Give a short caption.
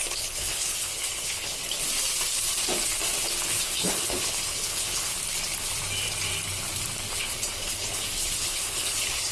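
Breaded fish chops deep-frying in very hot vegetable oil in a kadai.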